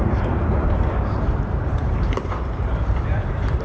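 Open-air ballpark background: a steady low rumble with faint voices, and one sharp knock about two and a half seconds in.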